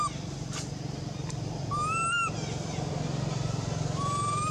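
Three drawn-out, clear, slightly arching calls from a macaque, each about half a second long and spaced about two seconds apart; the middle one is the loudest. A steady low hum runs underneath.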